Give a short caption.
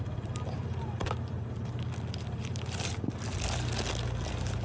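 Food packaging crinkling and rustling in short irregular bursts as it is handled and torn.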